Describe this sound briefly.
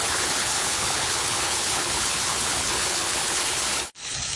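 Heavy downpour.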